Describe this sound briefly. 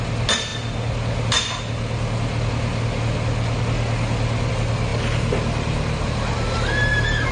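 Diesel engine of a JCB 3DX backhoe loader running steadily while loading soil into a lorry.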